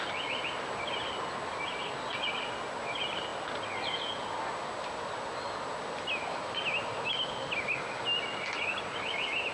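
Small birds chirping in quick bursts of short, high, sliding notes over a faint steady outdoor background noise, busiest in the second half.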